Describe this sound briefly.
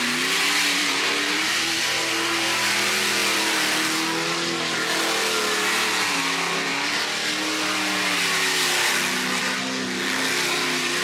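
Car doing a burnout: the engine is held at high revs, rising and falling, while the spinning rear tyres screech continuously.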